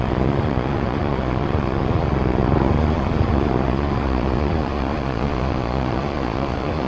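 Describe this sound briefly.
Steady rushing of a wide, fast river's white-water rapids and whirlpool, a dense even noise heaviest in the low end.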